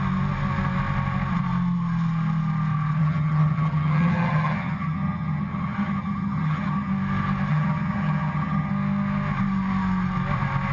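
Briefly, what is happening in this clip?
Suzuki GSX-R sportbike's inline-four engine running under way at cruising revs, its pitch rising and falling gently with the throttle, with wind rushing over the bike-mounted camera.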